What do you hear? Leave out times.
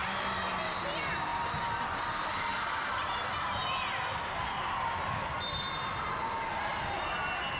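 Indoor volleyball match: constant chatter of players' and spectators' voices, with the volleyball being hit and bouncing off the court.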